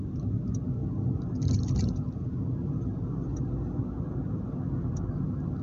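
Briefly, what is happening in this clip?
Road noise inside a moving car's cabin: a steady low rumble of tyres and engine.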